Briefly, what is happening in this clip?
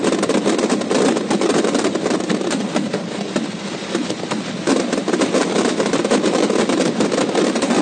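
Aerial fireworks display: a dense, unbroken run of crackling and bangs from many shells bursting at once.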